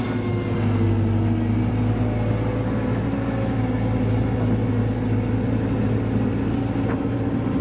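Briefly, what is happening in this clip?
Rolmex hydraulic mulching head on an excavator running steadily, its rotor shredding brush and grass.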